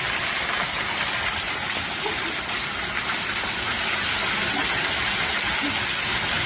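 A small waterfall pouring down and splashing onto rocks and a person standing beneath it: a steady rushing hiss.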